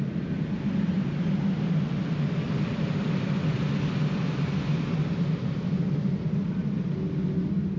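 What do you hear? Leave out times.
Union Pacific passenger cars of the Big Boy 4014 excursion train rolling past close by: a steady, low rumble of steel wheels on the rails.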